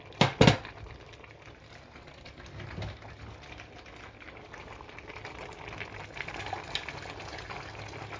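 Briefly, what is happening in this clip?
A pot of ogbono soup simmering on the hob while it is stirred with a wooden spoon.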